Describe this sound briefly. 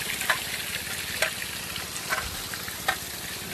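Pumped water rushing through a sluice box lined with a Gold Hog mat: a steady hiss.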